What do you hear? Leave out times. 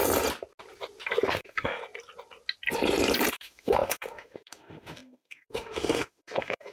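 Close-miked eating sounds: spoonfuls of spicy soft-tofu broth and rice slurped from a spoon, wet chewing, and the spoon scraping the bowl.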